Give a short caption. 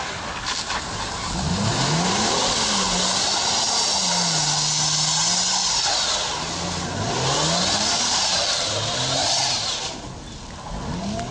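Toyota Chaser's straight-six engine revving up and dropping back again and again, with the rear tyres squealing in long stretches as the rear-wheel-drive car slides.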